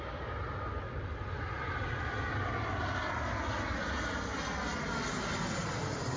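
Airbus A320's twin turbofan engines on landing approach as the airliner passes low overhead: a steady jet rumble with whining tones that glide downward as it goes by, loudest in the middle.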